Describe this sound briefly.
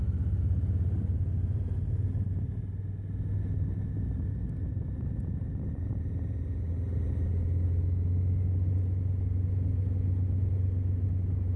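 Vehicle engine running steadily while driving.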